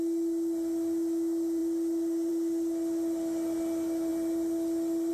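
A steady, pure tone held at one pitch without a break, with a faint hiss beneath it.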